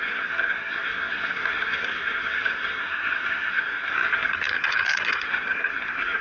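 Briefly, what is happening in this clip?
Steady wind and road noise from a bicycle ride, picked up by a bike-mounted action camera.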